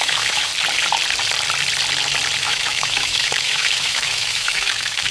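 Battered oysters deep-frying in hot oil in a wok: a steady sizzle with scattered small crackles and pops.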